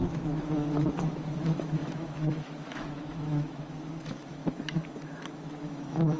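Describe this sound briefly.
A mass of giant honey bees buzzing around their open combs close by, a steady low hum. Scattered knocks and bumps come through it.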